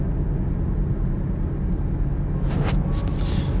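A steady low rumble of background noise, with a faint brief rustle about three seconds in.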